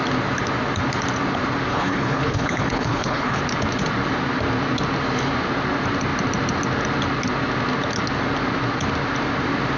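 Computer keyboard typing: scattered keystrokes in short runs, with one heavier stroke giving a low thud about two and a half seconds in, over a steady low hiss of room noise.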